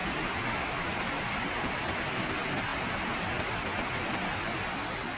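Waterfall and white-water river rushing: a steady, dense wash of water noise that begins to fade near the end.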